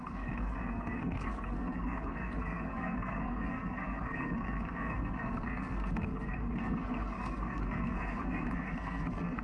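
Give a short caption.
Mountain bike riding over a dirt forest trail, picked up by a bike-mounted camera: a steady loud rumble of the tyres and frame, with many small rattles and clicks and some wind on the microphone.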